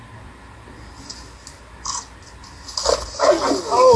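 Leopards snarling in a sudden loud outburst about three seconds in, after a quiet stretch with a few faint rustles.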